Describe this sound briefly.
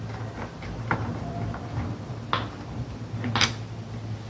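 Small plastic clicks and taps as hands handle control wires and plastic contactor and relay bodies during wiring, about five in all.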